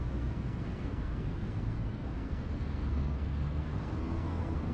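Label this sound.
road traffic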